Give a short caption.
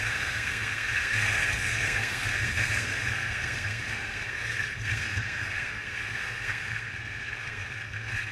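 Kawasaki ZZR 1400's inline-four engine running at cruising speed, under steady wind rush on the microphone while riding.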